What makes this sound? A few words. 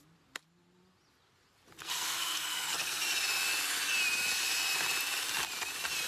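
drill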